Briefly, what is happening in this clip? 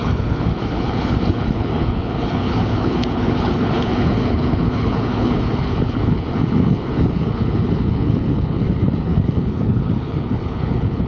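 Claas Lexion 460 combine harvester running steadily at close range, its engine and machinery droning without a break.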